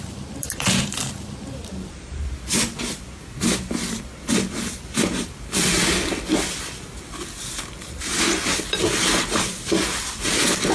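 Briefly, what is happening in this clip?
Slime being squeezed, kneaded and pressed by hand: sharp wet clicks and crackles as trapped air pops.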